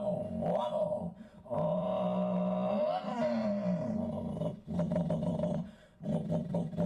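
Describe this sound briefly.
A man's mouth imitation of a 1968 Chevrolet V8 with Pro Comp cam, Hooker headers and a Holley four-barrel carburetor, voiced into stacked plastic buckets.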